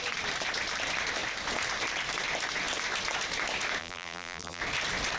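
Audience applauding: many hands clapping at once in dense, steady applause.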